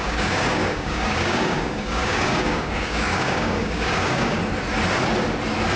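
Roots-supercharged 572 cubic inch big-block Chevrolet V8 running at idle, around 1,300 rpm with no load on the engine dyno. The sound rises and falls in a steady rhythm about once a second.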